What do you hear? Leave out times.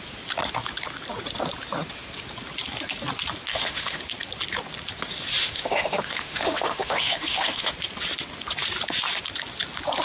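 A pug eating noodles from a hand: quick, irregular wet smacks and chewing clicks, with short pauses between mouthfuls.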